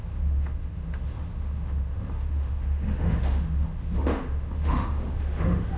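Piglets grunting and squealing, with a cluster of short calls between about two and a half and five and a half seconds in, over a steady low hum.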